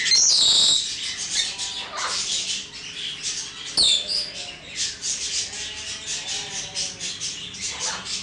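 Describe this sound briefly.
A flock of budgerigars chattering busily in an aviary, broken by several louder squawks.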